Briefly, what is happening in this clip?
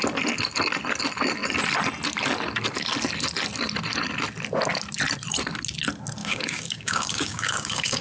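Chopsticks mixing chewy jjolmyeon noodles in a thin, watery spicy sauce, giving wet squelching and dripping sounds.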